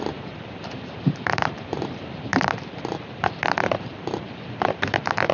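Typing on a computer keyboard: several short bursts of quick key clicks with pauses between them.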